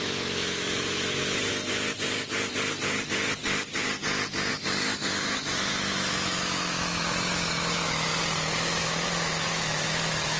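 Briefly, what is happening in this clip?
Scania 142 pulling truck's V8 diesel running at full throttle under load as it drags a weighted sled.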